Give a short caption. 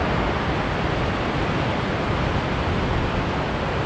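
Ocean surf breaking and washing around rocks, mixed with wind: a steady rush of noise.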